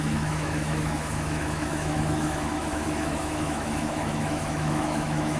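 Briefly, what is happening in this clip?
A steady machine-like hum with several held tones runs through, like a fan or other electrical machine.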